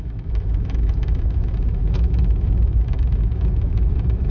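Low, steady rumble of an off-road 4x4 driving, heard from inside the vehicle, growing louder about half a second in, with a few faint knocks and rattles.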